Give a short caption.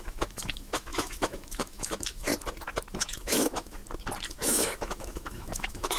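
Close-miked eating sounds of thick noodles: wet chewing and smacking with many short mouth clicks, broken by a few longer slurps.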